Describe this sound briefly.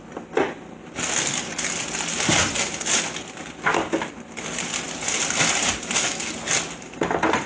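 Plastic oven cooking bag crinkling and rustling irregularly as a large piece of meat is pushed into it, with a few sharp knocks.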